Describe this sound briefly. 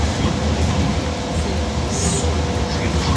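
Inside a Wright GB Kite Hydroliner hydrogen fuel-cell electric double-decker bus on the move: a steady low rumble of road and body noise with scattered rattles. Over it runs a thin drive whine that holds steady and now and then rises or falls in pitch as the bus changes speed.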